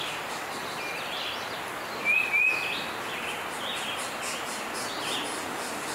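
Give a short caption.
Birds calling over a steady background hiss.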